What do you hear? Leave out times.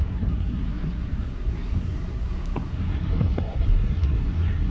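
Steady low rumble of an airliner cabin's background noise.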